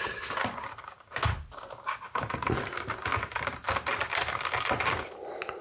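Clear plastic blister packaging crinkling and clicking as it is handled, with many small irregular clicks.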